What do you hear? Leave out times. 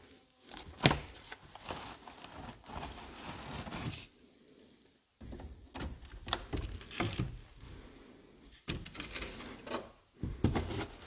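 Handling noise: irregular rubbing and scraping against wood, in three stretches with short pauses, and a few sharp knocks.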